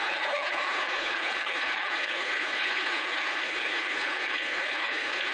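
A large congregation applauding steadily in a big hall, with a few voices faintly mixed in near the start.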